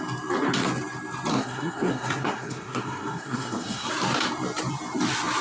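Cardboard box being opened and handled: flaps bent back and scraped, with several sharp knocks, and a rustling near the end as the boxed pan slides out.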